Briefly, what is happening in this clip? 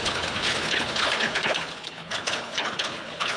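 Torrential rain mixed with hail pelting down and drumming on the ground, cars and surfaces as a dense, unbroken clatter of impacts.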